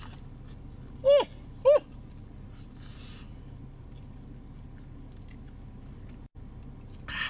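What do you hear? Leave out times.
A man eating a hot forkful of burrito: chewing and breathing.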